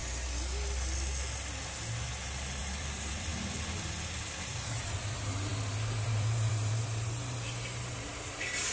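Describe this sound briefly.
Compressed air and water blasting out of a dental air compressor's tank drain as the tank is purged of condensate.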